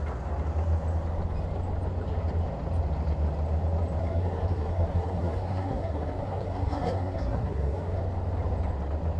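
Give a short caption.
Diesel engine of heavy earthmoving machinery running steadily under load, a deep, even drone with no pauses.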